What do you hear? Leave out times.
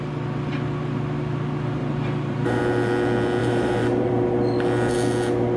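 AC TIG welding arc buzzing on aluminium section.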